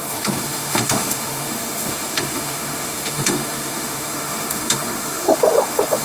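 Hens in a wooden henhouse: scattered light taps and scratches, then a short run of soft, low clucks near the end.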